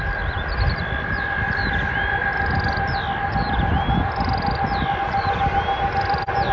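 Steady high-pitched whine from a distant approaching train, a DB Class 152 electric locomotive hauling a car-carrier train. Wind buffets the microphone, and small birds chirp and trill throughout.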